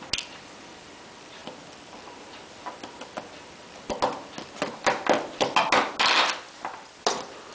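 Small clicks and taps of a precision screwdriver, tiny screws and the MP4 player's plastic case being handled: one click near the start, a quiet spell, then a run of irregular ticks and taps in the second half with a brief scraping rustle among them.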